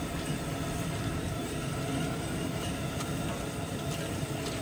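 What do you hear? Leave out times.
The flame of a freshly lit cooking stove under a large empty pot, giving a loud, steady, low rumbling noise.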